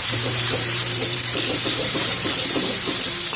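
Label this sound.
frying food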